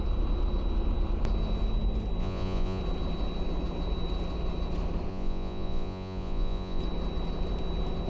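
Diesel engine of a Volvo AC bus idling while it stands waiting to depart: a steady low rumble with a faint high whine over it, and a single click nearly one and a half seconds in.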